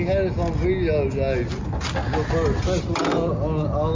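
Soft background talk from people nearby over a steady low rumble, with a short, sharper sound about three seconds in.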